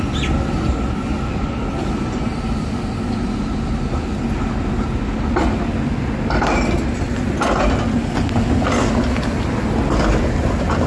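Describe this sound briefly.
B2-class tram rolling past, its steel wheels clacking over rail joints and crossing gaps under a steady rumble.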